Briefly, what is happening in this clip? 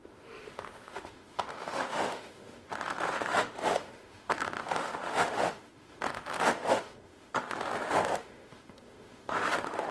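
Pair of wooden wool hand cards combing wool.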